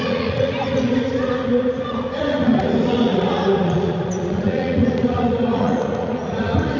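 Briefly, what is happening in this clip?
Basketball bouncing on a hard court in a large, echoing hall, with voices in the background.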